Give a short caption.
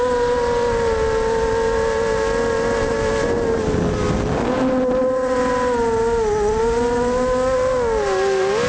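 Six brushless motors with 5-inch props on an FPV hexacopter, heard from the camera mounted on its frame.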